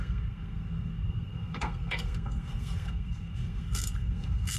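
Scattered light metallic clicks and ticks from a Chevrolet Caprice's rear axle and brake drum being turned by hand, over a steady low hum. The clicks come in a short cluster about two seconds in and again near the end.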